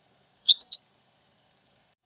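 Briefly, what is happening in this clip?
European goldfinch singing in the style that keepers call the Shami (Levantine) dialect.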